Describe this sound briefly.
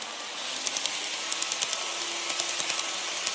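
Model electric trains running on the layout track: a steady motor whine with fine rapid clicking of the wheels over the rails as an E257 series model passes.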